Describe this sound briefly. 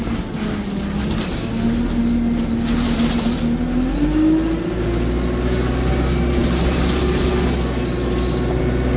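Single-deck diesel bus heard from inside the passenger saloon, under way with a constant low rumble.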